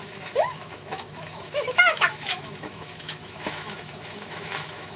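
Pork belly sizzling on a grill, a steady hiss, with a few light clicks of utensils and a couple of short vocal sounds.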